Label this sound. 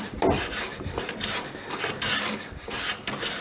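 hand plane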